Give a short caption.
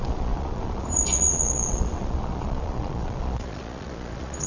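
Short high bird chirps over a steady low rumble.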